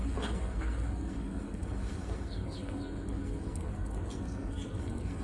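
Small open fire of burning paper crackling faintly over a steady low outdoor rumble, with a few short high bird chirps a little after halfway.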